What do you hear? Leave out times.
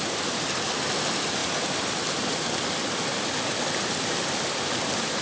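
River water flowing with a steady, even rush.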